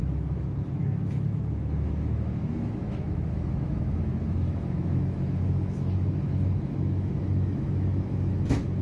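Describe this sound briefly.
Diesel multiple unit's underfloor engine and running gear heard from inside the carriage as the train pulls away from a station and gathers speed.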